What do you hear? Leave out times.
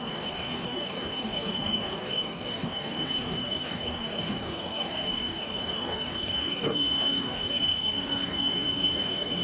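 Aircraft ground machinery running steadily with a rushing noise and a constant high-pitched whine.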